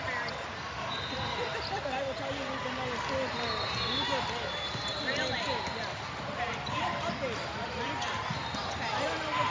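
A basketball bouncing on a hardwood court during play, with short high squeaks and a steady chatter of many voices around a large hall.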